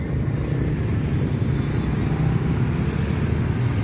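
Motorbike traffic passing over a railway level crossing, with a steady low engine drone underneath.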